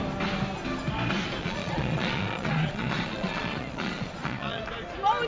Londres, Royaume-Uni - HipHop
A hip hop dancer in front of National Gallery, London, Zoom H6
UK